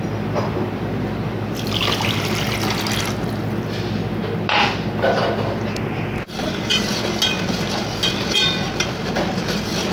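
Water poured onto sugar in a steel bowl, then a sharp knock on metal. After that, a metal spoon clinks against a steel pot several times as sugar and water are stirred together.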